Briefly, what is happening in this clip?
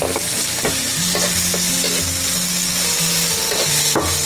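Sliced onion and julienned carrot sizzling in hot oil in a hammered wok, stirred with a slotted spatula that scrapes and clicks against the pan at irregular intervals. It is the steady sizzle of vegetables just added to hot oil for a stir-fry.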